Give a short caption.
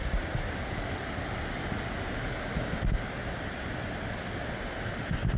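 Steady rush of a rain-fed waterfall in full flow, with a few irregular low thumps from footsteps on the bush track.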